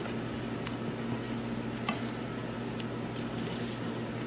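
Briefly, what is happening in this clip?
Wet squishing of a plastic-gloved hand squeezing and stirring an egg and palm sugar custard mixture in a glass bowl.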